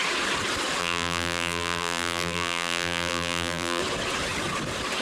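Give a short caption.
Ride-on miniature Intercity 125 train running steadily along its track, heard from aboard: a constant rumble of wheels on rail and running gear, with wind on the microphone.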